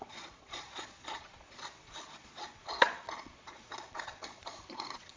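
Close handling of a juice box and its plastic-wrapped straw: a run of crinkles, rustles and small clicks as the straw is unwrapped and pushed in, with the sharpest click about halfway through.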